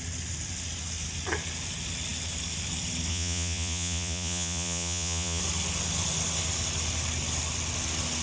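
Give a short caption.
Several JAKKS Pacific PowerTrains battery toy locomotives running together on plastic track: a steady whir of small electric motors with the wheels running over the track.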